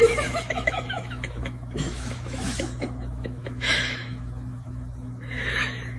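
Soft, breathy stifled laughs from a person, twice, about three and a half and five and a half seconds in, over a steady low hum.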